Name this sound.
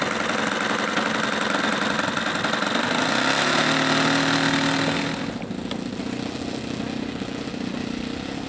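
model aircraft engine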